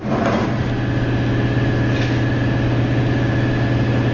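A steady mechanical hum of a running machine, with a thin, steady high whine above it, starting about a quarter second in.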